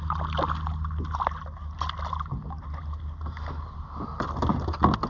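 Water splashing as a small snapper thrashes at the surface beside a plastic kayak and is lifted out on the line. Near the end comes a quick run of sharp knocks and rattles as it is handled aboard.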